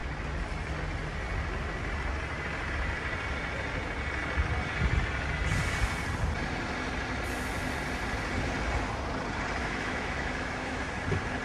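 Street traffic with a heavy vehicle's engine running nearby, a steady low sound, and two short hisses about five and a half and seven and a half seconds in, like air-brake releases.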